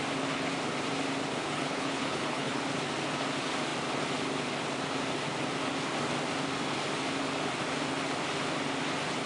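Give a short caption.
Towboat's engine running at a steady speed, a constant hum, over the continuous rush of its churning wake.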